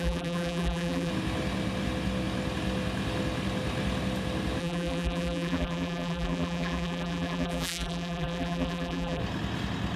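ARB twin-motor 12 V air compressor running steadily, pumping air through a hose into a deflated tyre whose valve core has been removed. A brief sharp noise cuts through about seven and a half seconds in.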